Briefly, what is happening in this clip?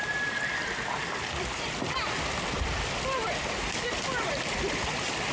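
A shallow, rocky creek running.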